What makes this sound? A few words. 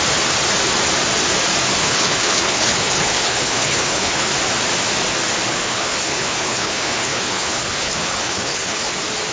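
waterfall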